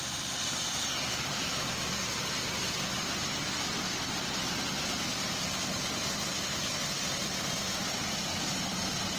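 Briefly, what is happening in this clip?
An old Fendt tractor's diesel engine runs steadily under load, pulling a John Deere pull-type combine harvester, with the combine's threshing machinery running alongside in a continuous mechanical din.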